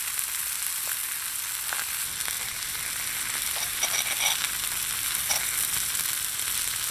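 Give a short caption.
Steak and corn sizzling steadily in a hot iron frying pan, an even frying hiss with a few faint pops.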